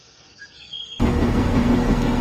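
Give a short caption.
Small motor and gear drive of a miniature concrete mixer running in spells that cut in and out abruptly, with a steady hum in the longest spell. Between spells, wet concrete scrapes and slops as it slides down the mixer's little chute.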